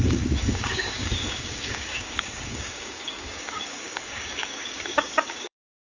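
Chickens clucking, over a low rumble and a steady high-pitched hiss. The sound drops sharply about four and a half seconds in and cuts out briefly near the end.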